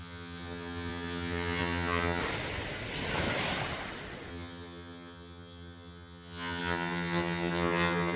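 Small waves washing in at the shore, swelling twice: gradually about one and a half seconds in, then more suddenly and loudly about six and a half seconds in. Wind rumbles on the microphone.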